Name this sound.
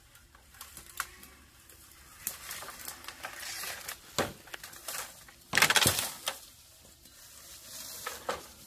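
handling noise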